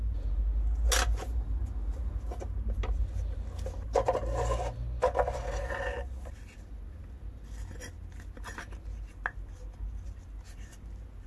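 An old rusty metal coffee grinder being handled: a sharp metallic clack about a second in, then rubbing and scraping of the grinder's metal body and parts for a couple of seconds, followed by scattered light clicks and taps as its wooden drawer is worked out.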